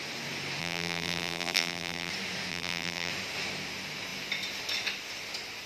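Corded electric drill running steadily as it bores into a steel truck chassis frame, with a few sharp metal clinks, the loudest about one and a half seconds in.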